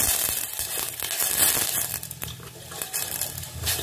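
Milk poured into a hot steel pot with a little oil in it, crackling and sizzling where it hits the hot metal; the crackle thins out over the first few seconds as the pot cools.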